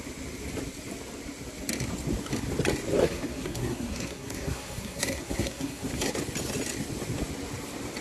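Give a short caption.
Low, uneven rumble of outdoor wind on the microphone, with scattered short clicks and rustles from handling a fishing rod and its cardboard and plastic packaging.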